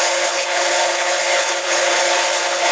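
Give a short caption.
Vertical belt grinder running steadily with a motor hum while a resin-stabilized cork handle scale is ground against the belt.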